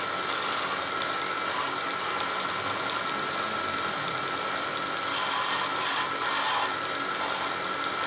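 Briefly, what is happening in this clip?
Wood lathe running with a steady hum while a hand-held chisel cuts a spinning wooden spindle.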